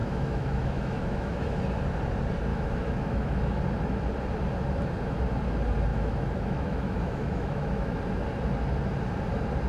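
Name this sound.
train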